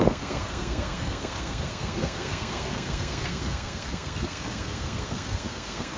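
Lava pouring into the sea at the foot of a cliff: a steady rush of surf, steam and low rumble, with wind buffeting the microphone and a louder burst just after the start.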